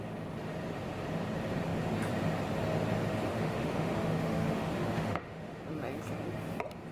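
Café espresso machine running with a steady hiss that cuts off suddenly about five seconds in, over background café chatter.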